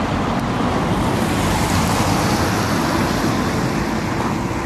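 Outdoor road traffic noise, a steady rush that swells about one and a half seconds in and then eases off, as of a vehicle passing.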